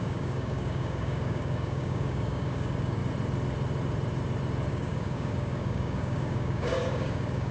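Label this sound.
engine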